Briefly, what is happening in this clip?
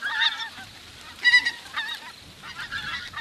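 A large flock of pink-footed geese calling overhead, a dense continuous chorus of high honks.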